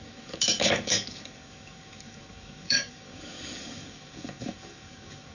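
Paintbrushes clinking against each other and hard surfaces as they are handled: a quick cluster of clinks about half a second in and a single sharp clink about two and a half seconds in.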